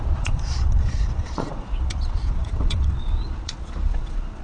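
Crunchy chewing of a raw green mango, with sharp, crisp crunches at irregular moments.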